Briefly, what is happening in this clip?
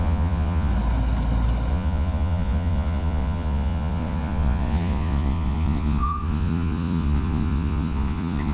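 Heavy diesel machinery engine running steadily under load.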